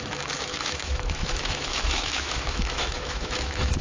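Thin clear plastic wrapping film crinkling and rustling in irregular crackles as it is handled and pulled off new plastic ATV body panels. A low rumble joins about a second in.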